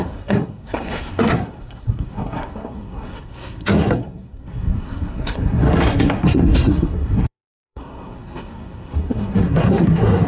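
Scrap metal being handled in a pickup truck bed: a series of sharp clanks and knocks as parts are lifted and set down, thickening into continuous clattering and scraping in the middle. The sound drops out briefly about three-quarters of the way through.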